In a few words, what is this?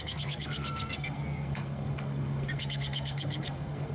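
birds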